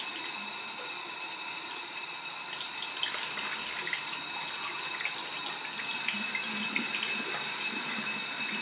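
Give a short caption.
Tap water running steadily into a sink and over plastic drill-housing parts held under the stream, with small clicks as the parts are handled and scrubbed.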